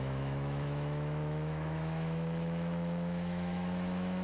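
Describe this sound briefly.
Honda Civic Type R FK8's turbocharged 2.0-litre four-cylinder engine heard from inside the cabin.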